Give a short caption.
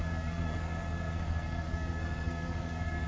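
Steady, loud helicopter cabin drone: a low hum with several high, steady whining tones above it, unchanging throughout.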